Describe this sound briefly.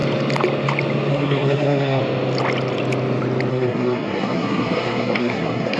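Water lapping and small drips and splashes at the surface, over a steady low hum.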